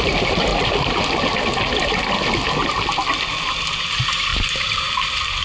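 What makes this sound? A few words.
underwater water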